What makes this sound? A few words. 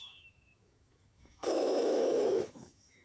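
breath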